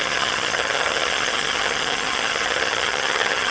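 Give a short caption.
Metabo STE 70 electric jigsaw.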